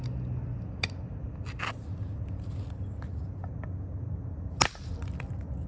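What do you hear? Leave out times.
Flintknapping on a rhyolite biface: intermittent scraping and clicking of stone on stone as the edge is abraded with a hammerstone.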